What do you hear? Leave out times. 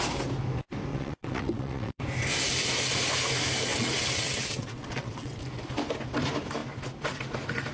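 Scrubbing a stainless steel sink coated in blue cleaning paste: rough scratching and scraping over a steady low hum.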